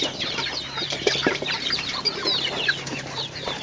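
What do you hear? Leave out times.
A flock of chickens calling: a dense, continuous chorus of short high peeps and clucks.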